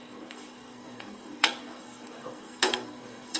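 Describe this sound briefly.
Metal spoon clinking against a small nonstick pan while stirring dried apricots and raisins simmering in sugar syrup. Several sharp clinks.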